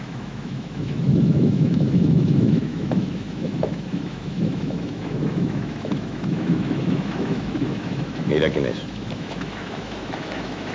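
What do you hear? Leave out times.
Steady heavy rain with rolls of thunder.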